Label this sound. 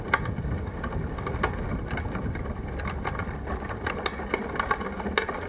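bicycle bell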